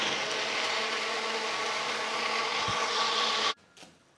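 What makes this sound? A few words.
blender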